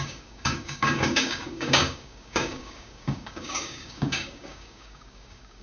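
Small clicks and knocks of plastic toilet parts being handled against a porcelain toilet tank as a new flush valve is fitted into the tank's outlet hole. The knocks thin out and grow quieter near the end.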